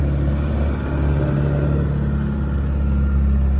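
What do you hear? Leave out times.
Land Rover Discovery engine running at low revs as the vehicle crawls off-road.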